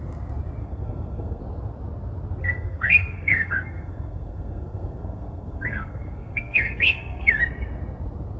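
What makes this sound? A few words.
bird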